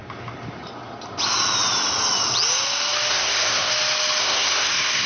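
A handheld electric drill starts up about one and a half seconds in, pressed onto a valve in an engine cylinder head. About a second later its motor whine rises in pitch and then holds steady.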